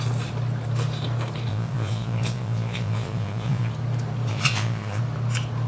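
Two people eating instant ramen noodles with forks, chewing and slurping, with a few sharp clicks from forks against plastic bowls. A steady low hum runs underneath.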